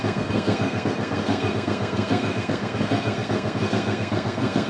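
Toy steam locomotive running on its track, with a steady, fast rhythmic train clatter.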